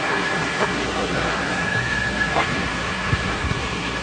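A large building fire burning with a steady crackling hiss and a few sharper pops. Faint distant voices and a thin steady high tone run under it.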